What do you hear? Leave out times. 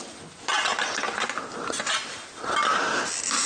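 Hand aviation snips cutting thin sheet steel: an irregular run of sharp metallic snips, with the loose cut sheet clinking and rattling.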